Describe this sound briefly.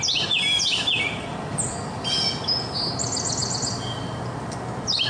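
Small songbirds calling around a backyard seed feeder.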